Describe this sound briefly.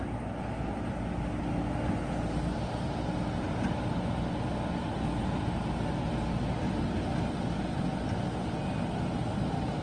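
JCB 3DX backhoe loader's diesel engine running steadily under working load, with a faint steady whine, while the backhoe works through brick rubble.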